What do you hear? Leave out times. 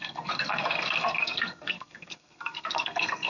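Thick canned cream being poured and spooned out of a small can into a saucepan of milk, making a faint trickling and dripping.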